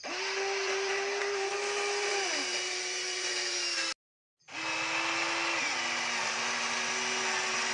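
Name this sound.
RC excavator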